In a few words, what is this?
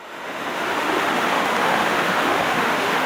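river rapids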